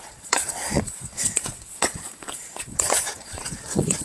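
Pickleball paddles hitting a hard plastic pickleball in a rally: three sharp pops about a second to a second and a half apart, with fainter ticks between them.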